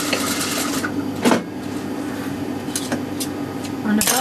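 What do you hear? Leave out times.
Toyota sewing machine stitching a seam in three short runs, with a steady hum between them.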